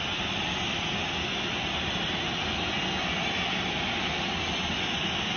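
Loud, steady roar of a packed football stadium crowd as a penalty in a shootout is about to be taken.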